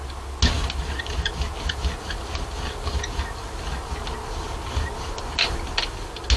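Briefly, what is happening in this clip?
A hand brayer rolling acrylic paint out across a gel printing plate.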